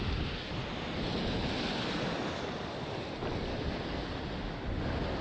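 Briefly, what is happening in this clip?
Surf breaking and foamy whitewater rushing around a small kayak as it rides in through the shallows toward the beach, with wind buffeting the microphone.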